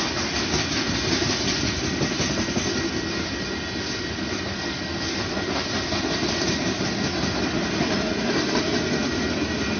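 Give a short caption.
Freight cars of a passing CP freight train rolling by, steel wheels running on the rails in a continuous, steady noise.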